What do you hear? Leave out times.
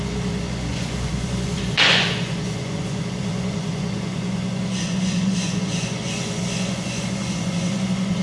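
Electric potter's wheel motor running with a steady hum while clay is thrown on it.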